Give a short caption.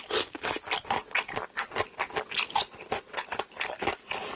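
Close-miked chewing of food in the mouth.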